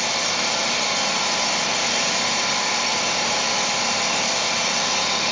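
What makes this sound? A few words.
paint sprayer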